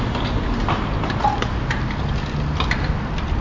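A group of road bikes rolling off slowly: a steady low rumble of wind and road noise on the microphone, with scattered sharp clicks from the bicycles as the riders start pedalling.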